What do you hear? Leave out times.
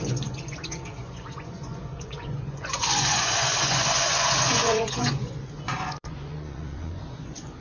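Agar-agar (china grass) strands being rinsed by hand in a steel bowl of water in a steel sink, with small splashes and sloshing.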